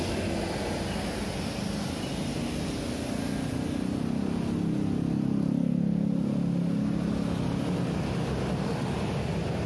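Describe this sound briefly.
Busy city street traffic.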